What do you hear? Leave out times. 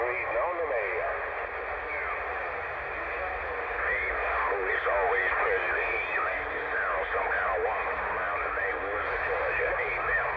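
Cobra 148 GTL CB radio's speaker playing a crowded channel: several overlapping, hard-to-make-out distant voices over hiss.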